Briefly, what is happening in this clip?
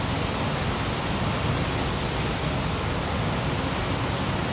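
Compressed-air paint spray gun hissing steadily as it sprays paint onto car body panels.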